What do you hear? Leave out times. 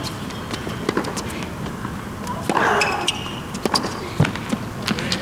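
Tennis rally on a hard court: a series of sharp racquet strikes on the ball and ball bounces, with a player's short grunt on a couple of the shots.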